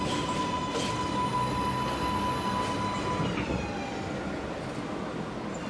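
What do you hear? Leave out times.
R142A subway train running on the rails, heard from the open gap between two cars: steady wheel and track rumble with irregular rail-joint clicks.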